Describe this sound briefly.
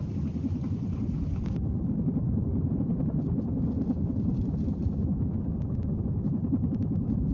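Steady, loud low rumbling drone.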